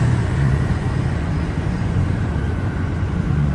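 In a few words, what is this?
road traffic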